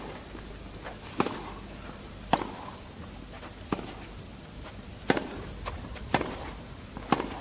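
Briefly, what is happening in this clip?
Tennis rally.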